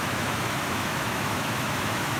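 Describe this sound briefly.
Water of the Barwon River pouring over Buckley Falls, a rock cascade and weir: a steady, even rush of falling water.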